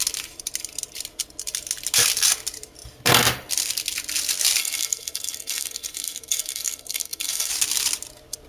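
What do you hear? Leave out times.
Clear plastic packaging bag crinkling and rustling as a plastic phone case is worked out of it.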